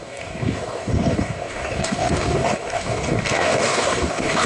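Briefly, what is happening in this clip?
Shallow seawater lapping and washing over shoreline rocks, irregular.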